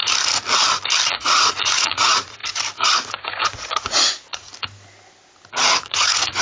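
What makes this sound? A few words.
chainsaw file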